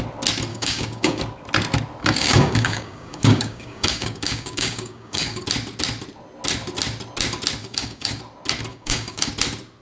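Manual typewriter being typed on: type bars strike the paper in quick runs of sharp clicks, with short pauses between words. A longer rattle a little over one and a half seconds in comes as the carriage is returned to a new line.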